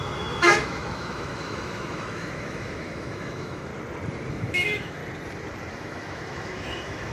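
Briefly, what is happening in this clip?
Heavy lorry engines running steadily as the trucks round a hairpin bend, with road traffic noise. Short horn toots sound now and then.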